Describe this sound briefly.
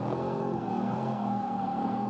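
A 2022 Mustang GT's 5.0 Coyote V8 held at high revs while drifting, its note wavering up and down, with the rear tyres squealing.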